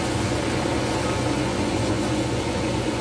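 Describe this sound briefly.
Wood lathe running at steady speed, a constant machine hum with several fixed tones, as a resin pen blank is sanded and wiped on the spinning mandrel.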